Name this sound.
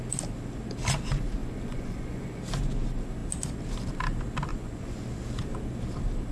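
computer mouse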